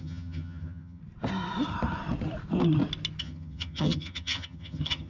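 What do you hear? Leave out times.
Hand ratchet on a swivel and extension clicking in short irregular runs, with metal tool clinks and knocks, as a bolt is turned down until it is tight.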